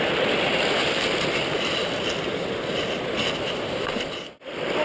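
Rain-swollen mountain stream rushing over rocks: a steady noisy wash of water that drops out for a moment near the end.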